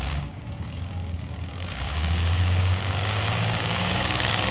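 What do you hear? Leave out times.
Engines of demolition-derby trucks and a skid-steer loader running.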